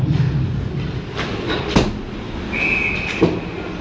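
Ice hockey play heard at rink level: skates scraping on the ice and a sharp crack of stick or puck about two seconds in, then a brief high steady tone and a second, softer knock shortly before the end, over the steady rumble of the arena.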